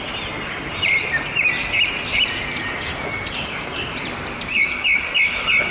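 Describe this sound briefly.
Handheld angle grinder with an abrasive disc cutting through an iron bar: a steady grinding hiss.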